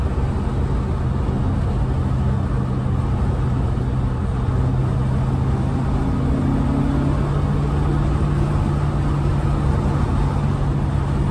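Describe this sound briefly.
Toyota Corolla's 4A-FE 1.6-litre four-cylinder engine, through a newly fitted Powerflow exhaust, heard from inside the cabin while driving at speed. A steady engine drone sits over road rumble.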